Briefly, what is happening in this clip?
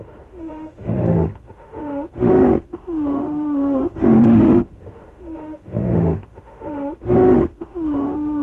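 A large animal calling loudly: several long, noisy calls.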